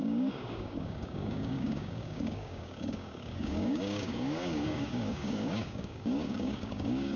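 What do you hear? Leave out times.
Off-road dirt bike engine, heard from the bike itself, revving up and dropping back again and again as it is ridden along a rough trail.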